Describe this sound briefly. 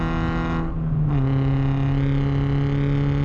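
Porsche 944's four-cylinder engine running hard under load.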